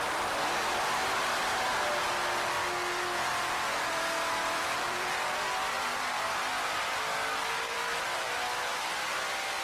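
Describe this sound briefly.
A 598 cubic inch big-block Chevy V8 drag racing engine with a solid roller cam runs loud on an engine dyno through a long pull, its pitch climbing steadily as the revs rise.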